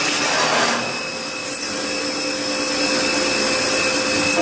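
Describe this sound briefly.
Rüsch RDU302-600 automated sawing and drilling line with integrated band saw, running.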